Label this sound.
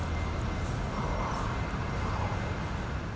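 ambient noise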